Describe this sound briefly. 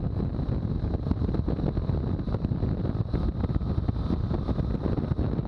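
Steady wind rush buffeting a motorcycle-mounted camera's microphone at road speed, with tyre and engine noise from a BMW R1200GS boxer twin underneath. The buffeting roughens in places.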